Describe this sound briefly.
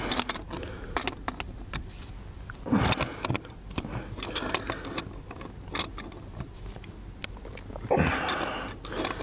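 Handling noise as a brass fitting is worked and tightened onto a plastic water line by hand and with a tool: scattered sharp metal clicks and scrapes with short bursts of rustling.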